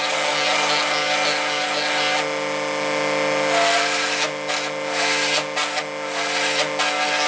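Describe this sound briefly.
Drill press fitted with a straight router-type bit, its motor running steadily while the spinning cutter routs a groove along a hand-fed wooden strip, the cutting rasp swelling and dipping as the wood is pushed through.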